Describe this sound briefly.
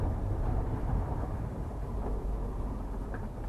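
Cab rumble of a Class C RV with a 7.4-litre Chevy 454 V8, rolling slowly over a potholed gravel lot, with scattered small clicks and knocks throughout.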